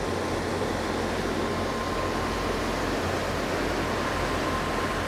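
Fishing boat's engine running steadily as it motors past close by, mixed with the rush of its wake through the water.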